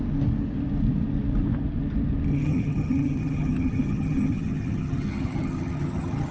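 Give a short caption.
Steady low rumble of wind buffeting a handlebar-mounted camera's microphone, mixed with bicycle tyre noise on asphalt, while riding at speed.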